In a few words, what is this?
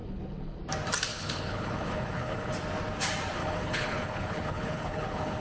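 machinery hum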